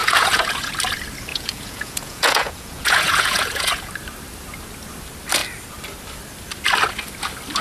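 Water splashing and dripping in an aluminium pot as live crabs are lifted out of it by hand, with a few sharp knocks of shell in between. Right at the end the water starts pouring out of the tipped pot.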